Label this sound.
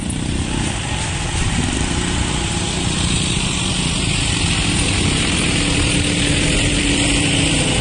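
motorcycle traffic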